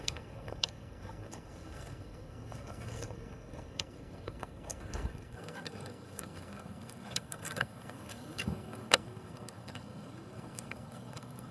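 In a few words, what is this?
lashing strips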